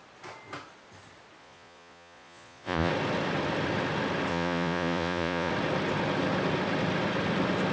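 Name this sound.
truck engine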